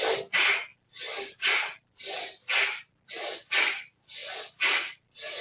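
Bhastrika (bellows) breathing: quick, forceful breaths in and out through the nose, driven by the belly. The breaths come in even pairs, one in and one out about every second, six pairs in all.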